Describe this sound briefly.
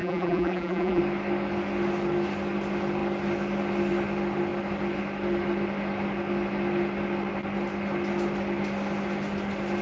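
Hotpoint NSWR843C front-loading washing machine on its 60°C wash, the drum motor humming steadily as the wet, sudsy laundry tumbles.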